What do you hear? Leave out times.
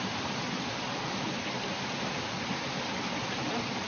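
Steady rushing water.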